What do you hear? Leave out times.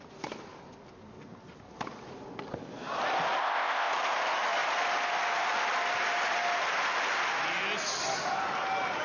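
Tennis rally on a grass court.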